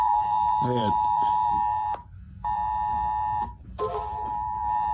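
Emergency alert attention signal from a phone: a steady two-note tone sounding once for about two seconds, then twice more for about a second each with short gaps, announcing an endangered child alert.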